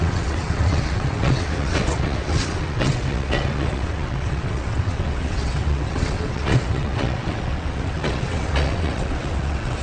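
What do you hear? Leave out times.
Passenger train cars rolling past, steel wheels rumbling and clicking over the rail joints.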